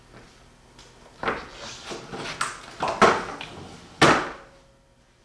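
Craftsman 6-inch jointer on its steel stand being shifted off a wooden board onto a concrete floor: a run of scraping and knocking from the stand's legs, ending in one loud thump as it is set down, with a brief faint metallic ring after.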